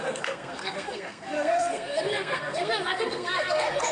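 Speech: actors' stage dialogue through the microphones, with more than one voice.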